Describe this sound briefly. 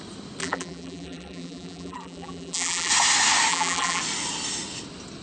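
A few light metal clinks from handling stainless steel camp cookware.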